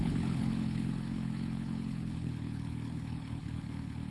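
Motorcycle engine running steadily; the sound starts and cuts off abruptly.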